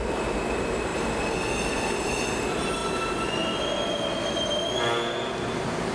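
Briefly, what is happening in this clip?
R160A-1 subway train entering the station and braking to a stop: a steady rumble of wheels on rails, with high-pitched squealing tones as it slows.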